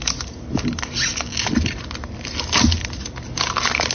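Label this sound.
card pack wrapper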